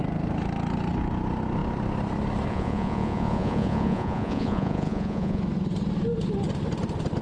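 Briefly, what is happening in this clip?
Go-kart's small engine running at full speed while the kart is driven round the track, its pitch rising and falling as it speeds up and slows through the corners.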